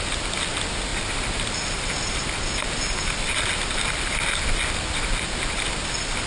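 Wind rumbling low on the microphone, with a sharp click about two and a half seconds in and a few fainter ticks from a spinning reel being handled.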